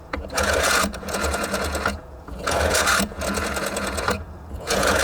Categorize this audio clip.
Sound effects > Objects / House appliances